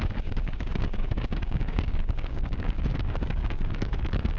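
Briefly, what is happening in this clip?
Wind buffeting the microphone of a moving motorcycle, over the steady rumble of the bike and its tyres on the road.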